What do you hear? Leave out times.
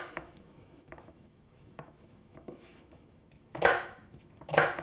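Chef's knife slicing down through a halved red onion and knocking on a wooden cutting board.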